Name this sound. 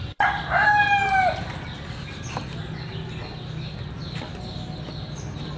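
rooster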